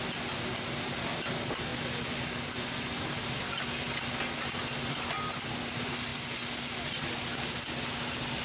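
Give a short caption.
Bean sprouts sizzling and steaming on a hot steel teppanyaki griddle: a loud, steady hiss, with a few light clicks of metal spatulas on the plate and a steady low hum underneath.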